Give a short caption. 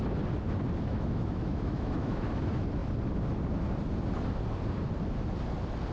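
Steady rumble of wind on the microphone and road noise from a car driving along.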